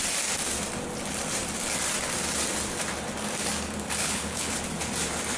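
Thin clear plastic bags on a roll rustling and crinkling as they are handled and pulled apart, with sharper crackles now and then, strongest at the start and about three and a half seconds in.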